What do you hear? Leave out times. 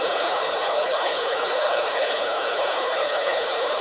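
Steady, narrow-band hiss like radio static.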